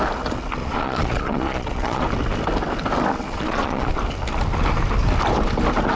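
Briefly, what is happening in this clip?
Transition Spire enduro mountain bike descending a dry, loose dirt trail: tyres rolling and skidding over dirt and stones, with the bike clattering irregularly over bumps and wind rumbling on the microphone.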